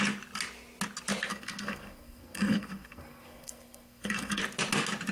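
Plastic toy handling: a small plastic figurine being fitted into a plastic toy truck's cab, giving irregular light clicks and taps that come thicker near the end.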